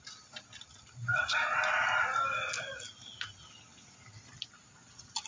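A rooster crowing once, a call lasting about a second and a half, with a few light clicks scattered before and after it.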